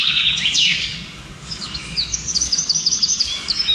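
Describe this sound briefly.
Several songbirds singing and calling, with repeated rapid trills, over a low steady background rumble.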